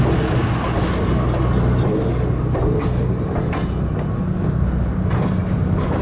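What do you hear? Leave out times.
Passenger railroad coaches rolling past on the rails, with a steady low rumble and scattered wheel clicks over the rail joints.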